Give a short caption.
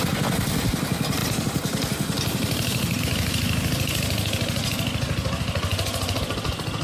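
Homemade motorbike powered by a Honda G200 single-cylinder stationary engine riding past.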